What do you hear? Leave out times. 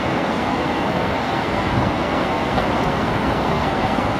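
Gullfoss, the large two-tiered waterfall on the Hvítá river, rushing: a steady, unbroken roar of heavy falling water.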